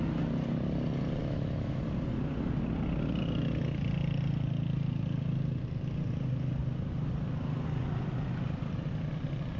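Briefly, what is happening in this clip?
Motor vehicle engine running at road speed, with wind rush.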